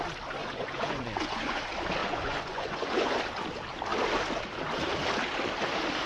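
Steady rush and slosh of water around a small outrigger boat moving through a shallow, muddy channel.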